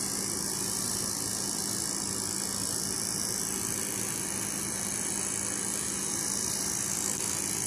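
Steady low hum and hiss of room background noise, with one sharp click about seven seconds in.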